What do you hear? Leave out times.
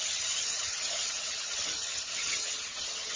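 Onion-and-spice masala with freshly added tomatoes and green chillies sizzling steadily in hot oil in a metal karahi, with a metal spatula stirring and scraping against the pan in a few short clicks.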